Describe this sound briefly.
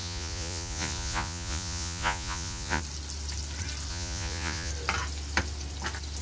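Sliced ginger, dried red chillies and curry leaves sizzling in hot oil in an aluminium frying pan for a tadka, while a spoon stirs them and clicks against the pan again and again. A steady low hum runs underneath.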